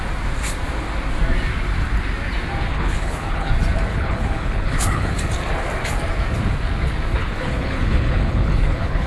Yangpu District, Shanghai - in the road
walking in the Street, Suburbs, Traffic Sound, Beat sound construction site, Binaural recording, Zoom H6+ Soundman OKM II
25 November 2013, 10:23